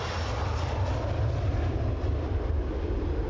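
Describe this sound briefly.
Boeing 737-400 jet's CFM56-3 turbofan engines at takeoff power: a steady rumble with a high fan whine that rises slightly in pitch.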